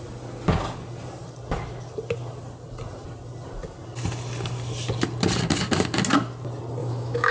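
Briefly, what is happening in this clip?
Clicks, knocks and clatter of kitchen containers being handled over a low steady hum.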